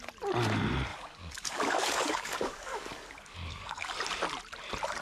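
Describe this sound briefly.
Water splashing and sloshing in a few irregular bursts.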